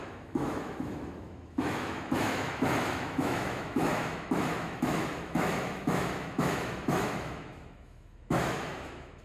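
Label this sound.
hammer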